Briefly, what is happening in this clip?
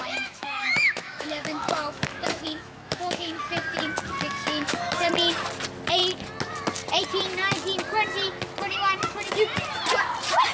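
Football being kicked up again and again in kick-ups, a run of sharp, irregular thuds, with children's voices and chatter among them.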